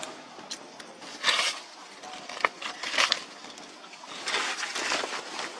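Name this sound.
leaf rustling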